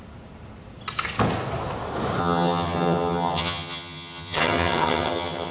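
Skateboard wheels rolling on concrete with a few clicks. About four seconds in, the board lands with one loud slap off a drop, the loudest sound, and then rolls on.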